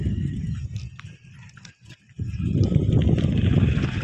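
Wind buffeting the phone's microphone while riding a bicycle, an uneven low rumble that drops away for a moment near the middle and then comes back.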